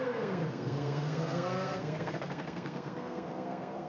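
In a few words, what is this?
motorcycle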